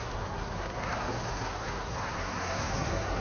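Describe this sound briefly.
Boat engine running steadily, with wind and water noise over it.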